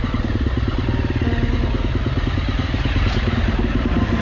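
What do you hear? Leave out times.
Husqvarna 350 FC dirt bike's single-cylinder four-stroke engine running steadily, its exhaust pulsing fast and evenly as the bike is ridden over rocky ground.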